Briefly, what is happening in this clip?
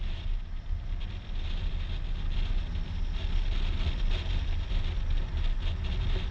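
Wind rushing over a helmet-mounted microphone, with the 645 cc V-twin of a Suzuki V-Strom DL650XT motorcycle running underneath.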